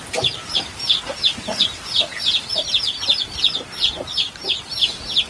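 Chickens peeping: a steady run of short, high, falling chirps, several a second, with faint low clucks under them.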